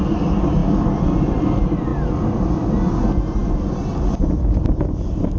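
Wind buffeting a bike-mounted action camera's microphone at about 25 mph, a loud steady low rumble, with a few sharp clicks about four and a half to five seconds in.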